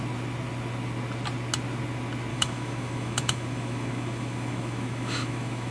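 About seven scattered clicks of a computer mouse, some in quick pairs, over a steady low hum, with a brief soft hiss about five seconds in.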